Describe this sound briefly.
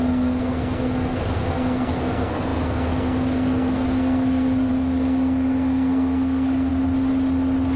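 Scania K320UB city bus under way, heard from inside the passenger saloon: its diesel engine and ZF Ecolife automatic transmission running with a steady low drone and a held humming tone.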